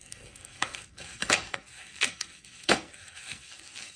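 Plastic bubble wrap crinkling as it is handled and unwrapped from a small bottle, with four louder, sharp crackles in the middle.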